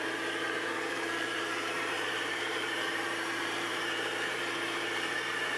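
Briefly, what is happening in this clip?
John Deere loader's engine running steadily, heard from inside the cab.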